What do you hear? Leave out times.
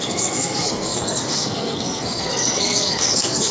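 Small songbirds chirping and twittering in quick high-pitched notes throughout, over a steady low background noise of outdoor ambience.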